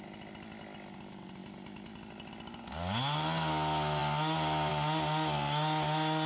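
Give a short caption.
Chainsaw idling.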